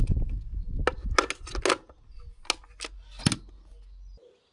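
Hard plastic clicks and snaps as a 13 amp three-pin plug is pushed into an outdoor weatherproof double socket and the hinged plastic lid is shut down over the cable. There are several sharp clicks over about three seconds, with a low rumble under the first ones.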